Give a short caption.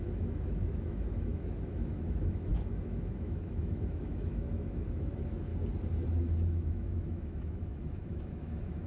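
Car driving slowly on a city street, heard from inside the cabin: a steady low rumble of engine and tyre noise.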